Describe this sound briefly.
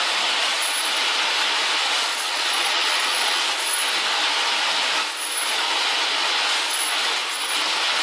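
Lighter valve plate-loading machine: a dense, steady rattle of many small metal valve parts, with fine clicks throughout.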